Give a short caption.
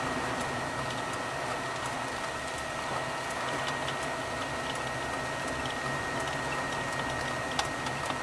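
Steady noise inside a vehicle cabin.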